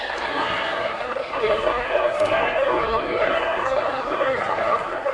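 Murmur of voices echoing in a gymnasium crowd during a free throw, with a basketball bounced on the hardwood court by the shooter.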